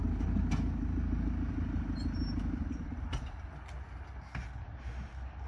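A JCB 3CX backhoe loader's four-cylinder diesel engine running as the machine moves slowly, with a few sharp clanks. The engine sound drops in level about halfway through.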